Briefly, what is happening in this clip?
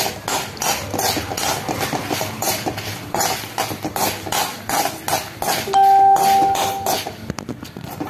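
Slotted steel spatula scraping and knocking against a pan in quick, irregular strokes, stirring dried red chillies and fenugreek seeds frying in oil.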